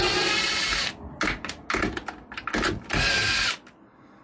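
Cordless drill-driver backing out the wood screws that hold a midrange driver in a speaker cabinet. The motor runs twice, about a second near the start and about half a second later on, with a few sharp clicks in between.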